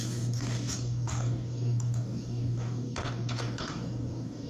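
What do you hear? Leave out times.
Keys of a computer keyboard being tapped in short, irregular clusters as a numeric code is typed in, over a steady low hum.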